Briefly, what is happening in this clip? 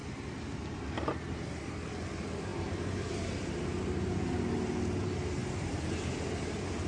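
Street traffic: motor vehicle engines running and passing, their hum rising and falling.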